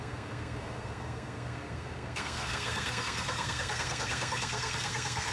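A pickup truck's starter motor cranking the engine, starting suddenly a couple of seconds in with a fast, even chatter; the engine turns over without firing, a no-start the crew puts down to no spark.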